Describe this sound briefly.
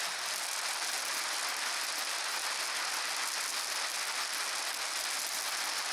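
Steady hiss of a bicycle rolling along an asphalt path, as picked up by a camera mounted on the moving bike, with scattered light clicks and rattles.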